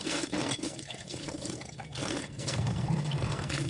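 Glass mugs being hand-washed in a sink of soapy water: water splashing and pouring, with several sharp clinks of glass against glass.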